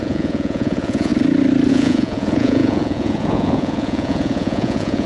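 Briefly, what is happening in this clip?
KTM 500 EXC-F's single-cylinder four-stroke engine under way on trail.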